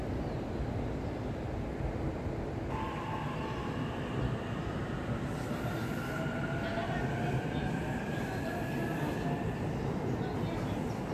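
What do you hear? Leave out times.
Electric train running through a station: a steady rumble of wheels and motors.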